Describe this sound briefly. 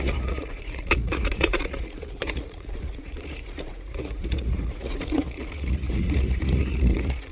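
Mountain bike descending rocky singletrack.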